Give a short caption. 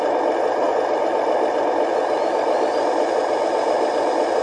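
Remote-control 12-wheel dump truck's motor and gearing running with a steady whirring rattle.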